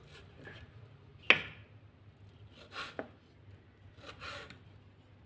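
Kitchen knife cutting raw chicken breast on a wooden cutting board: a sharp knock of the blade on the board about one and a half seconds in, fainter cuts around three seconds, and a longer, softer scraping cut a little later.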